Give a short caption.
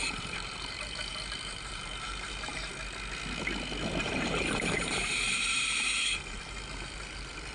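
A scuba diver breathing through a regulator.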